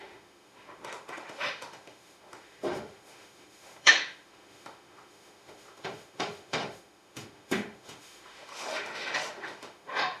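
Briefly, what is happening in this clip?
Irregular clinks, taps and knocks of small metal parts and hand tools as a fastener is fitted into a casting on a lathe bed.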